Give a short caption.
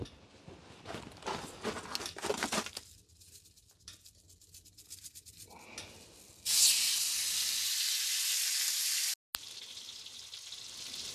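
Steak searing in butter in a hot cast-iron skillet.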